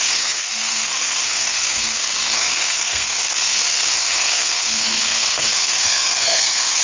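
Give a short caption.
Whole spring chickens sizzling steadily as they brown in an enamelled cast-iron pot.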